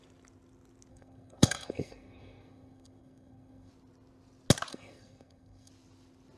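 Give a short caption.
Walther CP99 Compact CO2 air pistol firing 4.5 mm BBs: three sharp shots.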